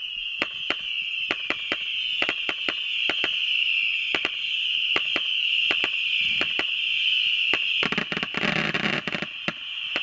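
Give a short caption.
Fireworks.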